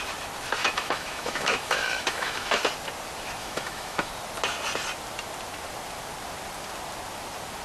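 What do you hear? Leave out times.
Aluminum slats of a roll-up camp tabletop clicking and clattering against each other as they are handled and strapped into a bundle.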